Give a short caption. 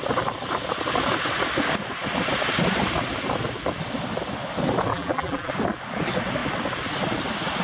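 Wind buffeting the camera microphone in gusts, over the steady wash of breaking surf.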